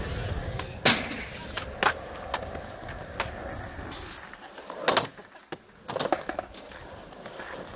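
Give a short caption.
Skateboard wheels rolling on concrete, with sharp clacks of the board against the ground from popped tricks and landings scattered throughout.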